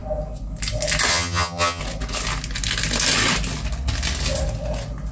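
Plastic wrapping of a packet of sliced cheese crinkling and tearing as it is handled and a slice is peeled out by hand, in several short rustling bursts, the longest near the end.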